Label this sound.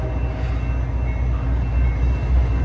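freight train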